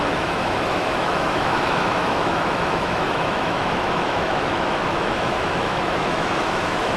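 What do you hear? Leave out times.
Boeing 777-200 airliner's jet engines heard from a distance as it flares and lands: a continuous, even rushing noise with no distinct changes.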